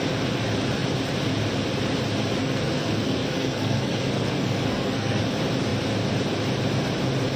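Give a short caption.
Gravel pouring down a chute in a steady, even rush, with no single stones standing out.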